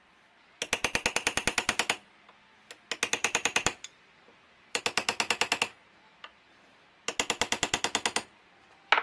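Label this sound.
flat bar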